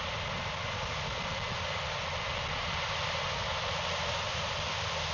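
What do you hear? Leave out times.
2011 Case IH 8120 combine harvesting corn and unloading into a tractor-pulled grain cart: engines and threshing machinery running steadily, growing gradually louder as the machines approach.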